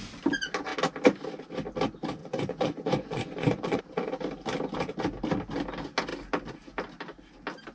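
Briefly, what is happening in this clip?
Small clicks, knocks and scratching of a screwdriver and plastic parts as the cover goes back on a backhoe's pilot control pedestal.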